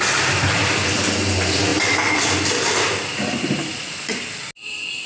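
A cooking utensil scraping and clinking through freshly stir-fried papaya shoots and pork over a sizzling hiss. There are several scrapes and a sharp click, then the sound cuts off suddenly, leaving a steady high chirring of insects.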